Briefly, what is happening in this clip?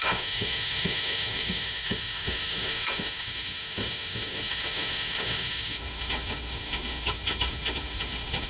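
Diced carrots, onions and garlic sizzling as they sauté in a saucepan, stirred with a wooden spoon that scrapes and clicks against the pan.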